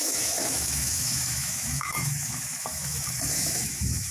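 Small onions, tomatoes and dried red chillies sizzling in hot oil in a pan, with a metal ladle scraping and clinking against the pan a few times as the sautéed mixture is scooped out.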